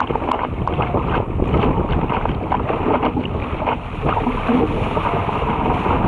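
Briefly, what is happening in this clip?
Water rushing and splashing against the bow of a small sailing dinghy moving fast through chop, with wind buffeting the microphone. The noise is steady, broken by frequent short slaps of spray on the hull.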